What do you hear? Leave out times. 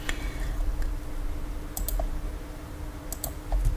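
A few light computer mouse clicks, some in quick pairs, over a faint steady hum.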